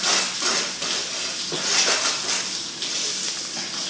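Graphite pencil scratching on notebook paper in a series of short drawing strokes, several a second.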